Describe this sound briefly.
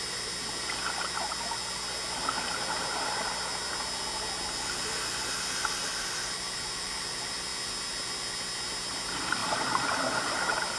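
Scuba diver breathing through a regulator underwater, over a steady hiss.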